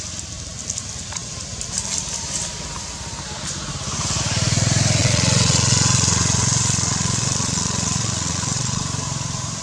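A motor vehicle passing along the road: its engine hum builds about three and a half seconds in, drops in pitch as it goes by, is loudest a couple of seconds later, then slowly fades away.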